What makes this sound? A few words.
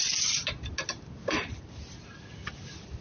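ratchet wrench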